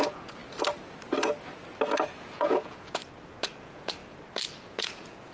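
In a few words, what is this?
axe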